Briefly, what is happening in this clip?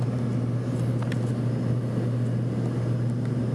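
Steady cabin drone of an Embraer ERJ 145-family regional jet climbing after takeoff: its rear-mounted Rolls-Royce AE 3007 turbofans and the rushing air, a strong low hum with a faint high whine over it.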